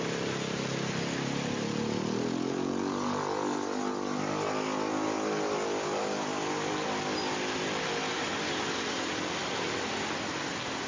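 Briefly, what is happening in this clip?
Road traffic crossing a railway level crossing on a wet road: motorcycle and car engines over a steady hiss of tyres.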